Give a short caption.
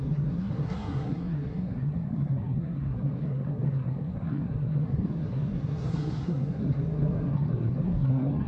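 Car interior noise while driving on wet streets.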